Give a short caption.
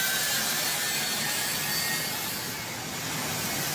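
Turbofan engines of a US Air Force C-17 transport running at close range: a steady loud rush with several high whining tones that slowly drift in pitch.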